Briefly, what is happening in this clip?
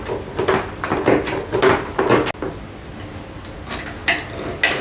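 Hand-work noises on a plastic sled: irregular knocks, clicks and scraping as an aluminium plate is fitted and drilled through with a hand drill.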